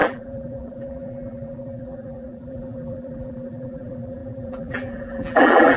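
Shortwave band static from a ham transceiver's speaker cuts off with a relay click as the rig is keyed to transmit through the linear amplifier, leaving a low steady hum. Near the end the static bursts back for about half a second between clicks, then cuts out again.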